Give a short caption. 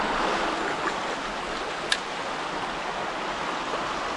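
River water running steadily.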